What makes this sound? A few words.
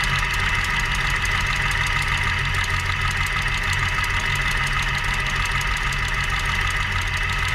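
aircraft engine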